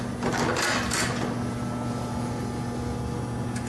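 Small metal fasteners clicking and rattling as a screw is pushed through the steel rack upright and a nut is fitted by hand, a short cluster of clicks about a second in. After that only a steady low hum.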